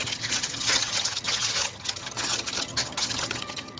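Small plastic wrapper packets crinkling continuously and irregularly as they are handled and opened by hand.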